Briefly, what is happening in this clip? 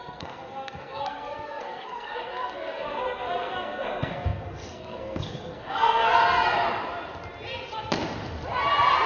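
Indoor volleyball rally in a gym.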